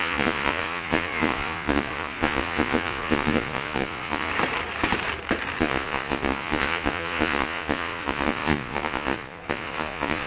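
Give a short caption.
Aerial fireworks going off in a rapid, continuous barrage.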